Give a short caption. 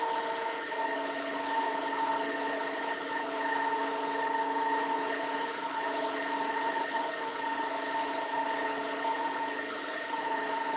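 A micro-hydro set, a single-jet vertical-axis Pelton turbine directly coupled to a permanent-magnet synchronous generator, running steadily on its test run: a constant whine with several fixed pitches over a rushing hiss.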